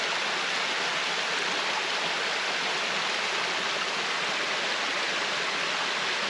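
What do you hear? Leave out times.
Running water of a small mountain stream rushing over rocks.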